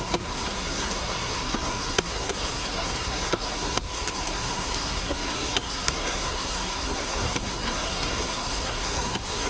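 A 2 ft 6 in narrow-gauge heritage train running along the line: a steady rumble with irregular clicks of the wheels over the rails and a faint steady high whine.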